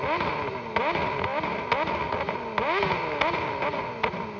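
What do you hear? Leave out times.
Suzuki GSX-F inline-four motorcycle engine revved hard while standing.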